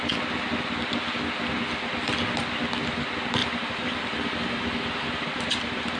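Eating sounds close to the microphone: about five short, sharp clicks and taps as rice is scooped from a plate with a plastic spoon and eaten, over a steady background hum.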